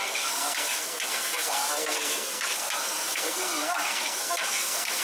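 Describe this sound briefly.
Char kuey teow noodles stir-frying in a hot wok: a steady sizzle, with the spatula clanking and scraping against the wok many times at an irregular pace.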